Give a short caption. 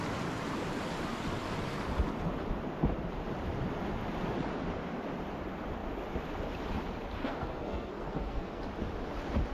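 Rushing whitewater of a river rapid, a steady hiss of moving water.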